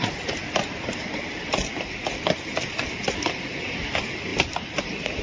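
Shoes stepping down concrete stairs at a brisk pace, about two footfalls a second, over a steady rush of falling water from the waterfall below.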